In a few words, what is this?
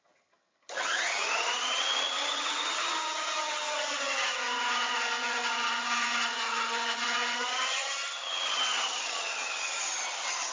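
router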